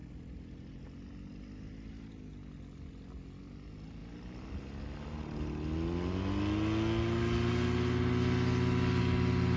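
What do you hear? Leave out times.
Ultralight trike's engine and propeller at a low idle, wavering slightly.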